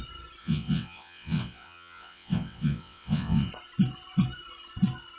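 Typing on a smartphone's on-screen keyboard: about a dozen short, soft taps at an uneven pace.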